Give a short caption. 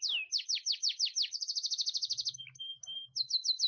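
Canary singing.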